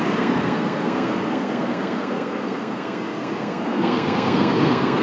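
Sea surf breaking and washing up a pebble beach as a continuous rushing wash. It eases a little in the middle and swells again about three and a half seconds in as the next wave comes in.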